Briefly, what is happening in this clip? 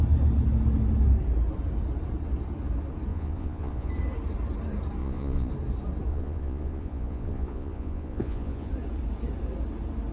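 Cabin sound of a Scania K320HB bus with its DC9 five-cylinder diesel.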